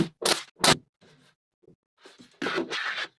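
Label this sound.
magnet balls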